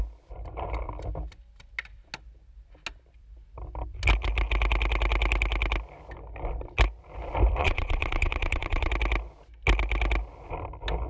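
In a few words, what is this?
paintball gun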